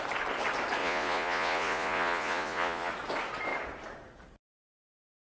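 Audience applauding, dense and steady, then cut off abruptly a little under four and a half seconds in. Near the end comes a brief run of short tones, like a chime.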